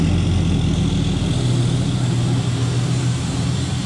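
2014 Ram pickup's 6.7 L Cummins inline-six turbodiesel running steadily at low speed as the truck rolls away, a deep, even drone.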